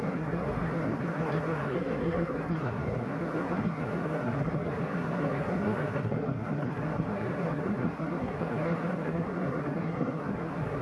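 Narrowboat engine running steadily at low speed, a continuous low drone.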